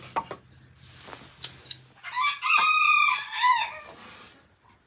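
A rooster crowing once, about two seconds in and lasting under two seconds, with a few light knocks before it.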